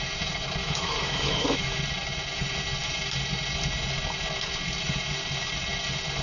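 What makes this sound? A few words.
spoon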